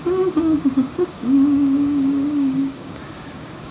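A woman humming with closed lips while reading: a few short wavering notes, then one longer, steady, lower note that stops about three seconds in.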